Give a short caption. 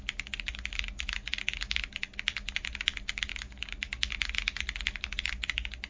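Typing on a jris65 65% mechanical keyboard with Cherry MX Black linear switches, a polycarbonate plate and GMK Retro Muted keycaps: a dense clatter of keypresses in runs with short pauses.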